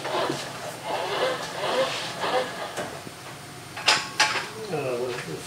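Etching press bed being run a little further under the roller, a soft sliding rumble under murmured voices, with two sharp clicks a fraction of a second apart about three and a half seconds in.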